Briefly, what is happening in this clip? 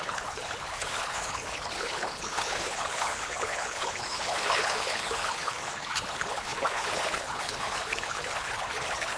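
Fast-flowing river rushing over rocks in rapids: a steady, full hiss of churning water with fine crackle, even in level throughout.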